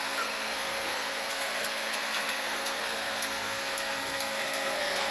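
Volvo EC210B tracked excavator's diesel engine running steadily as the machine crawls up onto the tilted bed of a flatbed carrier truck.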